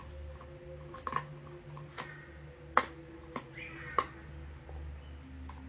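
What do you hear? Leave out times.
A Belgian Shepherd dog gnawing a raw meaty bone.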